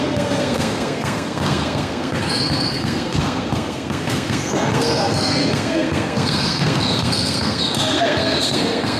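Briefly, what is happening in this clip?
Basketball game on a hardwood gym floor: the ball bouncing and players' feet on the court, with short high squeaks and players shouting to each other, all echoing in the large hall.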